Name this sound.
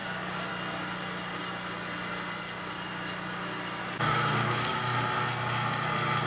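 machine hum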